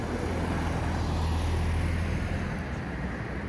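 A car passing on the street, its low engine and tyre rumble swelling to a peak about one and a half seconds in and then easing off.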